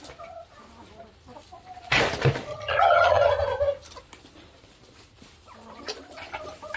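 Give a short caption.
Chickens clucking softly.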